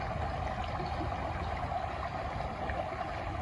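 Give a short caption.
Shallow creek water running over a low riffle of rocks and branches: a faint, steady flowing sound.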